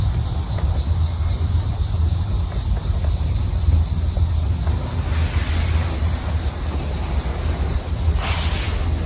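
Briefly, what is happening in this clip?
Crickets chirring steadily in a high, thin pitch over a steady low rumble.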